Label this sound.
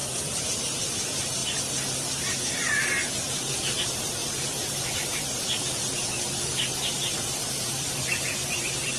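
weaver bird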